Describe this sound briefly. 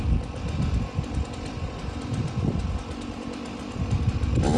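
Chainsaw cutting into a standing tree trunk.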